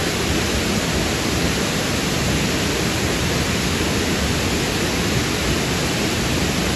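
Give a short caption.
Steady rush of a large waterfall pouring down a broad rock face into the river pool below.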